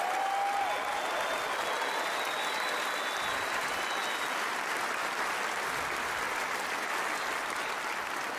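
A large audience applauding steadily, easing off slightly near the end.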